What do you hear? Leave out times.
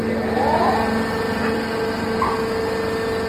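Steady machine drone of a Y81K-630 hydraulic scrap metal baler running on test, a constant hum with two held tones.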